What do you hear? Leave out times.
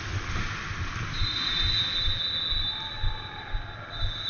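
Footfalls and gear rustle of a player moving on a concrete floor.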